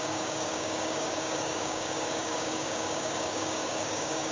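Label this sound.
vacuum cleaner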